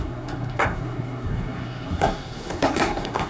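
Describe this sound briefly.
Chocolate popcorn in a cardboard cup shaken and handled.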